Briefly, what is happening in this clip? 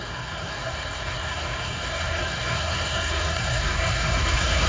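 Class 66 diesel locomotive hauling a container freight train as it approaches.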